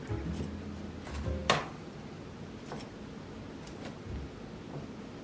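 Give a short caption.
Light clicks and taps of kitchen tongs on a ceramic plate as fried arancini are set down one by one.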